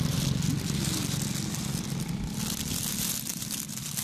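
Thin plastic bag crinkling and rustling as it is handled, the crackling thickening about halfway through, over a steady low hum.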